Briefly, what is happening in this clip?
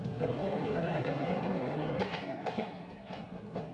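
Electric tram running on its rails, with wheels clicking and knocking over the rail joints.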